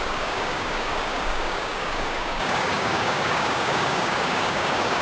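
Steady rush of a fast-flowing brook running high, its tone shifting a little about halfway through.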